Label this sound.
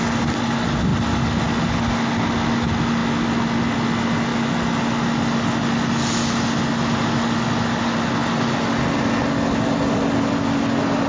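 urban ambience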